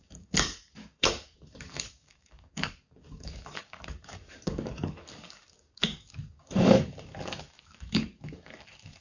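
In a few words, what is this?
slime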